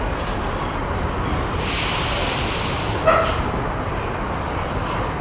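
A dog barks once, a single short bark about three seconds in, over a steady background rumble.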